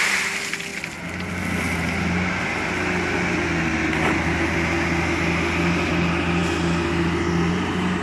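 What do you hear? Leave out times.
A Cat 325L excavator's bucket tipping river gravel and stones into a dump truck's steel bed.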